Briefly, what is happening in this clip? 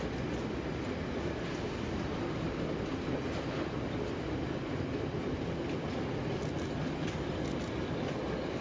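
Freight train wagons rolling steadily past on the rails: a continuous rumble of steel wheels on track, with occasional clicks.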